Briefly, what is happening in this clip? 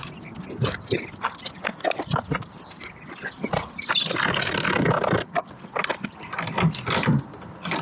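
Hand work on plastic air-intake ducting and its fittings in an engine bay: scattered clicks, taps and knocks of plastic and metal parts.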